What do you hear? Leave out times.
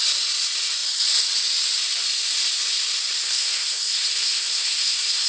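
Plasma cutter cutting through a steel truck frame rail: a loud, steady hiss that stops briefly a few times as the trigger is let off and the cut resumes.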